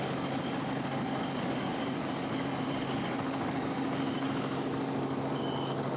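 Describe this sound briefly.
Robinson R44 helicopter in steady flight, heard from inside the cabin: a constant drone of the piston engine and rotors with a low hum.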